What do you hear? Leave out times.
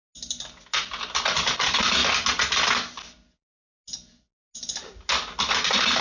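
Typing on a computer keyboard.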